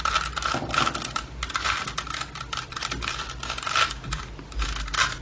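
A 3x3 Rubik's Cube's plastic layers being turned quickly by hand: a run of short clicks and clacks as a sequence of moves inserts a second-layer edge piece.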